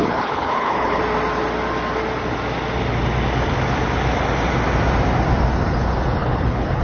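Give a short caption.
Diesel semi trucks rolling past one after another, engines running and tyres on the road.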